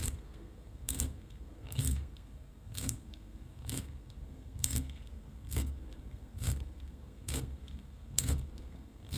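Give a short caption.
A wooden pencil being turned in a small plastic handheld sharpener.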